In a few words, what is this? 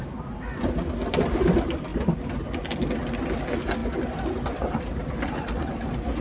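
pigeon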